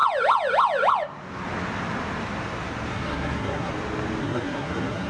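A siren yelping in rapid up-and-down sweeps, about four a second, that cuts off suddenly about a second in. A steady rushing background noise follows.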